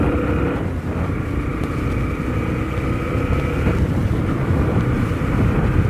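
Motorcycle engine running steadily while riding, with a low wind rumble on the microphone; the engine's tone changes about three and a half seconds in.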